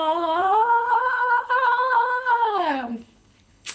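A young woman's voice holding one long sung note, stepping up in pitch about half a second in and wavering slightly, then sliding down and stopping about three seconds in.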